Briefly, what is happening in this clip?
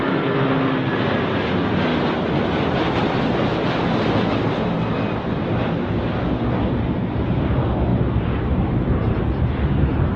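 Airbus A330-300's twin Rolls-Royce Trent 700 turbofans at takeoff thrust.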